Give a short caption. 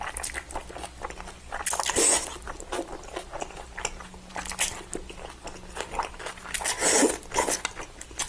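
Close-miked eating: chewing and crunching of kimchi and spicy bibim noodles, with many small clicks and a few louder noisy bursts spread through.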